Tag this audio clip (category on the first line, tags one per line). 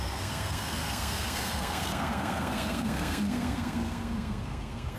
Sound effects > Vehicles
rain
tampere
vehicle